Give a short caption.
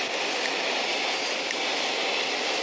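A JR Freight EF210 electric locomotive hauling a container freight train passes through the station, growing louder as it approaches.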